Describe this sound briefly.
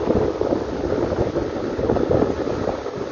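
Motorbike being ridden at steady speed, heard from the rider's seat: an even run of engine and road noise with some wind on the microphone.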